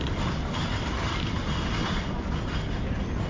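City street noise: a steady hum of traffic with a low rumble of wind on the microphone.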